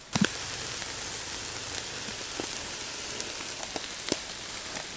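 Marinated chicken leg pieces sizzling on an oiled wire-mesh grill over an open fire, a steady hiss that starts about a third of a second in, with a few scattered crackles and pops.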